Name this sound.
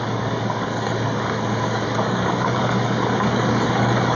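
engine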